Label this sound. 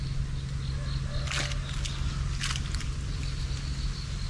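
insect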